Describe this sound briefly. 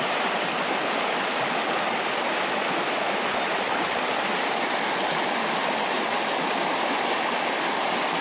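Shallow river flowing over a stony bed: a steady, unbroken rush of water.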